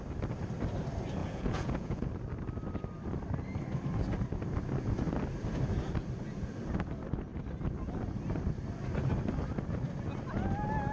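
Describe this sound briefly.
On-ride sound of a steel roller coaster: heavy wind buffeting the camera over the rumble of the train.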